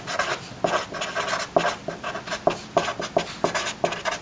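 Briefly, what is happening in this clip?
Black felt-tip marker writing on paper: a steady run of short, quick strokes as words are handwritten.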